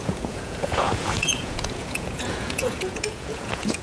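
Sparse light clicks and scrapes of a metal spoon against raw oyster shells, as sauce is spooned onto the oysters and they are eaten.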